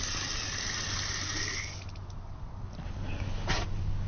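Water hissing out of a barely opened ball valve on a gauge test rig under mains pressure of just over 600 kPa, a steady high hiss that cuts off abruptly about two seconds in. A short click follows near the end.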